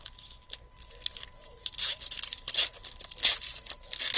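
Foil wrapper of a Panini Prizm trading-card pack being torn open and crinkled by hand, in a series of short crackling rips that grow louder in the second half.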